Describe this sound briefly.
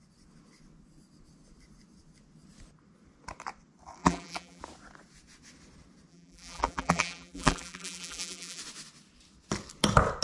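A fork mashing ripe avocado in a glass bowl: wet squishing and crunching in irregular bouts, with sharp taps where the fork meets the glass.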